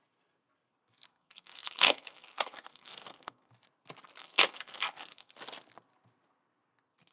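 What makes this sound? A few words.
card packaging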